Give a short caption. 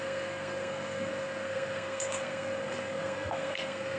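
A faint, steady high-pitched electrical whine in the recording.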